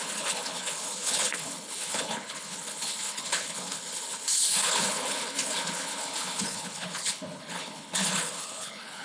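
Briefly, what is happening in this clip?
Amrep side-loader garbage truck's diesel engine running.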